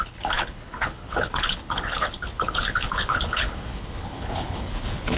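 Paintbrush being rinsed in a cup of water: a run of small splashes and drips for about four seconds. A louder rustle of paper towel follows near the end.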